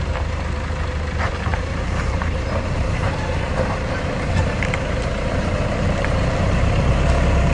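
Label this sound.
pickup truck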